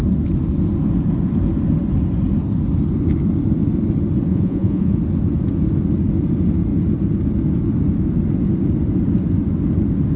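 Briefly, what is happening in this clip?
An airliner's jet engines at takeoff thrust, heard from inside the cabin through the takeoff roll and climb-out: a steady, deep rumble.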